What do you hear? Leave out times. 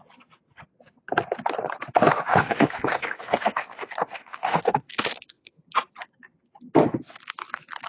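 Plastic-foil baseball card pack wrappers and box wrapping crinkling and tearing under the hands.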